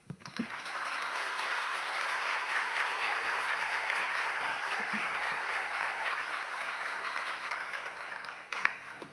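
An auditorium audience applauding, starting about half a second in, holding steady, then dying away near the end.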